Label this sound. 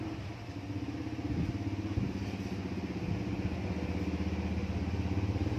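motor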